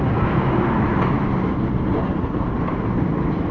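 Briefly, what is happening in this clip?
Steady road traffic noise from trucks and other vehicles passing, a continuous low rumble with no single sound standing out.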